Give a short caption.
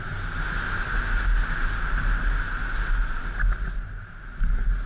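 Downhill mountain bike at speed over a rough dirt and rock course: wind rush on a helmet-mounted microphone, a constant rumble and rattle from the bumps, and a steady hiss.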